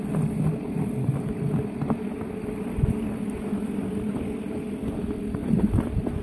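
Wind rumbling on the microphone, with the muffled, irregular thuds of footsteps in snow; a couple of heavier thumps come about halfway through and near the end.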